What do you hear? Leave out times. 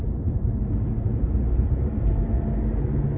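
Car driving slowly on concrete residential streets: a steady low rumble of engine and tyre noise.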